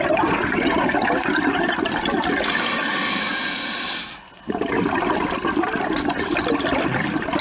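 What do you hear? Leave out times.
Scuba diver breathing through a regulator underwater.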